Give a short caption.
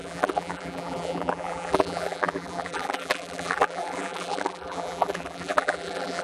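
Skateboard wheels rolling over concrete ramps and bowl walls in a steady rumble, with a few sharp clacks of the board and trucks striking the concrete.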